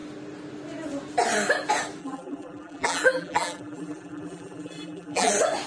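A woman coughing about five times in short bursts, roughly in pairs, the last cough longer.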